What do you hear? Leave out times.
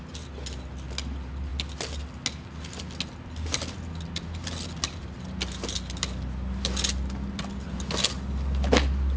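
Lineman's metal climbing gear (belt rings, snaps and pole climbers) jangling and clinking in quick, irregular clicks.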